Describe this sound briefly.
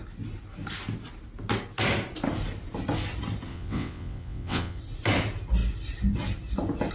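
Irregular knocks, clicks and clatter of kitchenware being handled and set down during cooking work.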